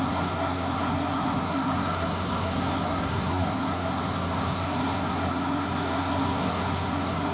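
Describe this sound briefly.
Air compressor running steadily, a constant motor hum with a hiss of air above it, unchanging throughout.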